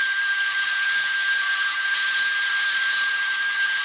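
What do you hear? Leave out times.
A steady high-pitched whine over an even hiss, holding at one level without rising or falling.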